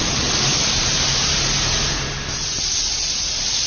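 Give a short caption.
Gravity-feed compressed-air paint spray gun hissing steadily as it sprays a coat of paint onto a car's body panels.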